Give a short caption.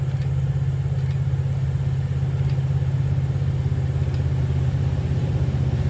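Norfolk Southern freight train: the diesel locomotives' engine drone grows louder as they approach.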